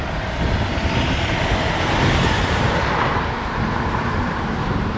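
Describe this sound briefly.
Steady wind rumble on the microphone.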